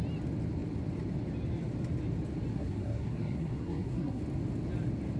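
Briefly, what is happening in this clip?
Steady low rumble of jet engines and rushing air inside an airliner cabin in flight.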